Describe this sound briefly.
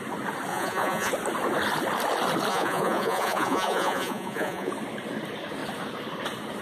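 Shallow rocky stream running.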